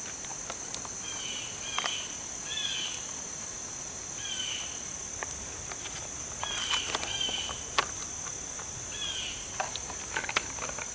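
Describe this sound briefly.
Outdoor woodland ambience: insects droning at a steady high pitch and a bird calling in short repeated chirps.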